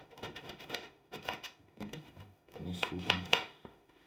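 Light clicks and rubbing from small hard objects being handled close to the microphone, mixed with a few murmured, unclear words.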